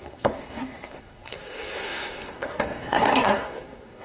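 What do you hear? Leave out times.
Plastic clicks and rubbing from the engine air filter housing as its clip-on lid is flipped open and the filter element is pulled out.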